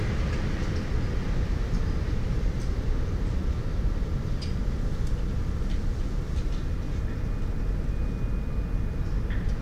22:12 Berlin Bürknerstr., backyard window - Hinterhof / backyard ambience
Berlin, Germany, 19 January 2022, 22:12